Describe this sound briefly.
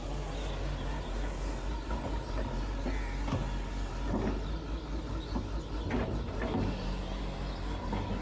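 Hyundai crawler excavator's diesel engine running steadily as the machine digs, with a few short knocks scattered through.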